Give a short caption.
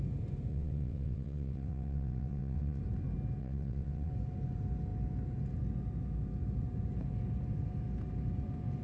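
Steady jet airliner cabin noise heard from a window seat: a loud, even low rumble of engines and airflow, with faint high whine tones from the engines that come and go.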